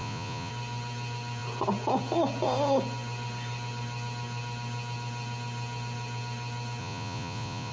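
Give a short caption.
Steady low hum.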